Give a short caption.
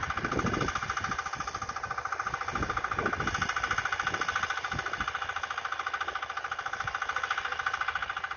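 Walk-behind tractor engine running steadily at a distance while it pulls a ridger along a potato row.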